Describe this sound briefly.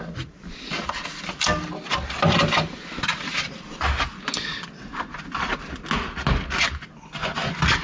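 Irregular clicks, knocks and rubbing as hands work on parts inside a hybrid car's IMA battery compartment.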